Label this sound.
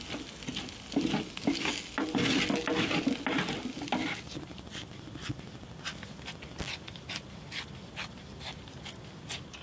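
cooking utensils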